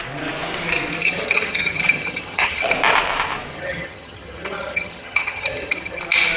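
A brass Navtal seven-lever padlock being handled: sharp metallic clicks and clinks from its key and shackle, with the loudest pair of clicks about six seconds in. Faint voices murmur underneath.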